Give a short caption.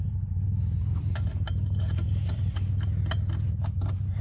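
Rusty lug nuts being spun off wheel studs by hand and a steel socket handled against them, giving many small metallic clicks and clinks.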